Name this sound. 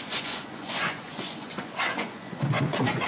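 dog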